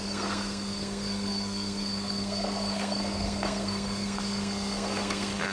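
Steady low hum with a thin high whine above it, the constant background noise of a large hall, with a few faint soft rustles of cloth as a kneeling swordsman shifts his hands and hakama.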